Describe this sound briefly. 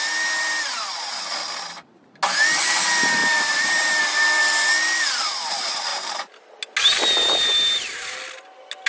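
Benchtop table saw running with a steady whine while ripping strips from hardwood and pine boards, in several stretches that start and stop abruptly, the whine's pitch changing from one stretch to the next.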